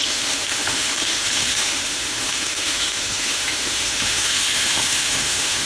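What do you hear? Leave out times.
Sliced onions sizzling in a stainless frying pan on a gas burner, a steady hiss with scattered light clicks.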